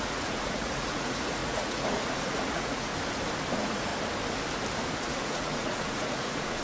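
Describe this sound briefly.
Steady rain: an even hiss with the odd louder drop standing out now and then.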